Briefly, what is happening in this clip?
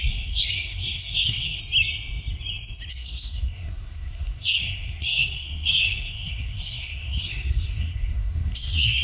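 Several songbirds chirping and singing in a dense run of short chirps.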